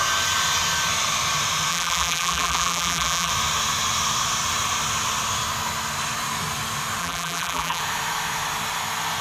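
Hand-held electric hair dryer running with a steady blowing hiss, a little quieter from about six and a half seconds in.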